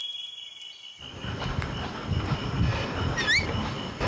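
A single bright chime, struck once at the start and ringing out over about a second. Then quiet room ambience follows, with soft footsteps on stairs and a brief rising high chirp, three times in quick succession, near the end.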